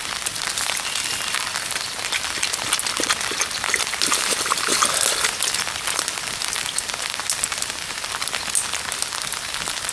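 Small wood campfire crackling with scattered pops, two sharper ones near the end, amid light rain falling on the leaves.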